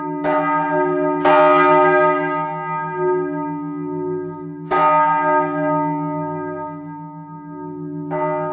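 The great 1524 Watterin bronze bell, tuned to E-flat, swinging and struck by its clapper four times, each stroke ringing on over a pulsing low hum. The strokes come further apart and the last is fainter: the swing is dying away.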